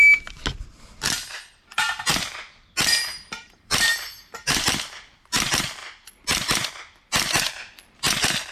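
A shot timer's start beep, one steady high tone lasting about half a second, then a JP Enterprises GMR-15 pistol-calibre carbine firing a stage string of about sixteen shots, mostly fired in quick pairs, that runs on for about nine seconds.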